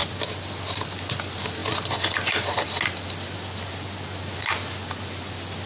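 About half a dozen faint, irregular clicks and taps of small parts being handled: an airsoft gun's gearbox being checked by hand.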